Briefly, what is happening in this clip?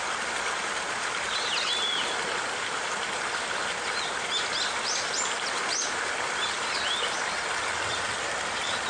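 Small birds chirping and calling in frequent flurries of short quick notes.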